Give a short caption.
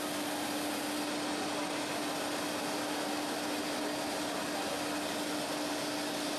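CNC wood machining centre (nesting router with boring head) running, a constant steady hum over an even rushing noise.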